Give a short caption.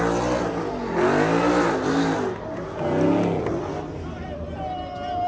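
Cars spinning donuts with tyres squealing, engines revving up and down over and over.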